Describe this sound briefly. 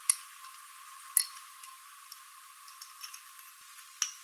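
Wooden Honiton lace bobbins clicking and clacking against one another as pairs are picked up, crossed and twisted, in scattered sharp irregular clicks.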